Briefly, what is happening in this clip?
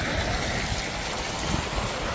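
Water gushing from a tubewell's discharge pipe and splashing into a concrete tank, a steady rushing splash.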